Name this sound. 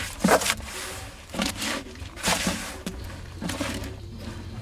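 scraping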